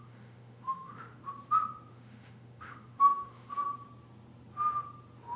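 A man whistling an idle tune of short notes, in a few brief phrases with pauses between, as someone waiting impatiently in a line.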